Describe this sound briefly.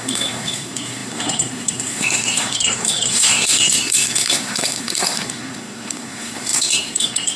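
Hanging toys of a baby's play-gym being batted and grabbed.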